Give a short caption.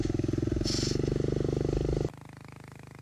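Small four-stroke Kawasaki pit bike engine running at low, steady revs as it is worked through snow.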